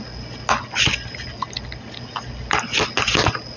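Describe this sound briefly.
A deck of tarot cards being shuffled by hand: a couple of soft flicks.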